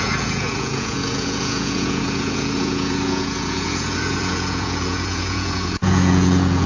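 Petrol-engined vibrating plate compactor running steadily as it is worked over a gravel base. About five and a half seconds in there is a sudden break, after which the engine sounds louder.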